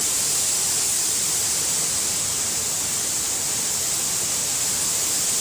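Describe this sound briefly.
Floodwater torrent rushing and churning down a rocky hillside: a loud, steady hiss of water and spray.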